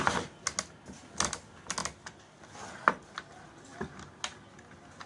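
Irregular clicks and light knocks of plastic parts being handled as a rotary switch is fitted into an opened fan heater's housing. The loudest come right at the start and once about three seconds in, and they thin out after about four and a half seconds.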